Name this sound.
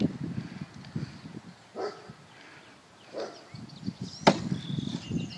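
throwing knife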